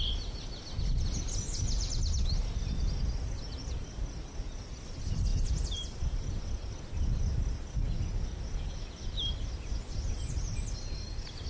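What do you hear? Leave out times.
Woodland ambience.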